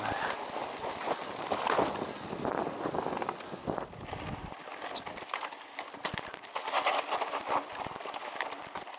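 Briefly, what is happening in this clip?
Mountain bike riding over a rough dirt and rocky trail: tyres on dirt and stones, with the bike rattling and clattering over the bumps.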